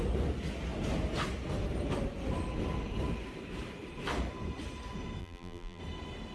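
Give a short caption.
A 7 line subway train of R188 cars pulling into an elevated station and passing close by. Its wheels clatter over the rail joints above a heavy, steady rumble.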